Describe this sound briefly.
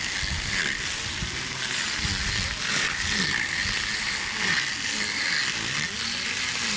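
Small cordless electric string trimmer running, its spinning nylon line whirring as it cuts grass, the motor pitch dipping and rising again and again as the line meets the grass.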